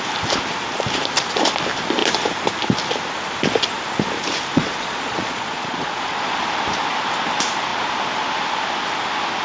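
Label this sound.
footsteps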